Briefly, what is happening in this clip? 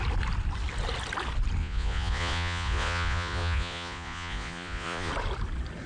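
Shoreline water washing and trickling over gravel.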